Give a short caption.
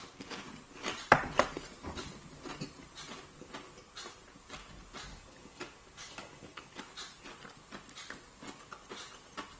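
A person chewing a breaded garlic mushroom.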